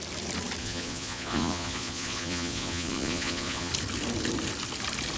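Heavy rain pouring down on wet grass and puddles: a steady wash of water with trickling.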